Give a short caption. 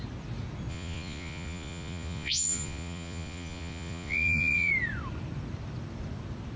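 Shepherd's whistle commands to working border collies: about ten sharp whistled signals. Some are single notes that sweep up or down, others quick runs of three or four repeated notes.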